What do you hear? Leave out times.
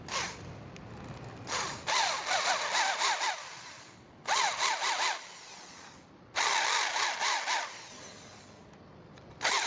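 Electric hand drill running in about five short bursts with pauses between, its motor pitch wavering within each burst, as it drills into a bolt hole in an engine cylinder block during a damaged-thread repair.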